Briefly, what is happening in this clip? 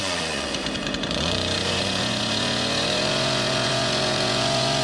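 Troy-Bilt 20-inch two-stroke chainsaw running at a steady low idle.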